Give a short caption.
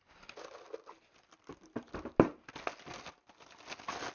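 Cardboard box flaps and plastic packaging being handled, rustling and crinkling in several stretches with pauses between them, with a few sharp knocks.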